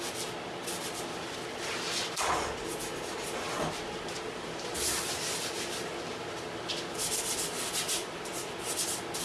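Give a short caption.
Paintbrush rubbing and dabbing on a canvas in short, faint, scratchy strokes at irregular intervals.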